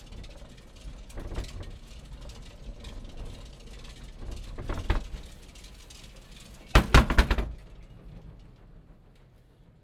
enscherange, rackesmillen, flour bag
At the roof floor of the historical mill. The sound of a construction that lifts up the flour bag from the streetz ground with a metal chain through a wooden floor door.
Enscherange, Rackesmillen, Mehlsack
Im Dachgeschoss der historischen Mühle. Die Klänge einer Konstruktion, die mittels einer Eisenkette en Mehlsack von der Straße durch eine sich öffnende und schließende Holzluke hinaufzieht.
À l’étage sous le toit dans le moulin historique. Le bruit du mécanisme qui soulève le sac de farine du niveau inférieur avec une chaine en métal à travers une trappe dans le plancher en bois.